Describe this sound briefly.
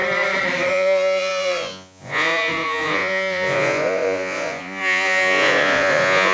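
Sheep bleating: long, wavering bleats one after another.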